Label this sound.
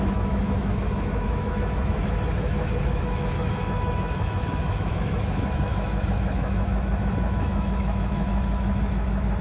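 diesel locomotive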